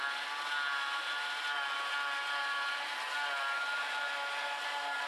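John Deere 7500 self-propelled forage harvester running under load while picking up and chopping grass. It makes a steady machine drone with a high whine that wavers slightly in pitch.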